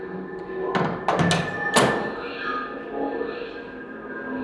Franz Kafka's Museum, Praha, Czechia - (93e BI) Excerpt from the exhibition
(in that spot on the map - this is what you hear).
Recorded with Soundman OKM + Zoom H2n